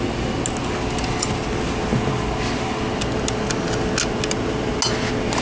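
Scattered light clicks and taps of a scale-model garbage truck being handled by hand, with one sharp, louder click about four and a half seconds in.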